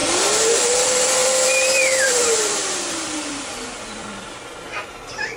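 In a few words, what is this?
electric motor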